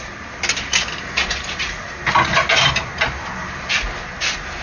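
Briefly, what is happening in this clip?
Plastic clothes hangers clicking and clattering as they are handled and hooked onto a clothes rail and a drying rack.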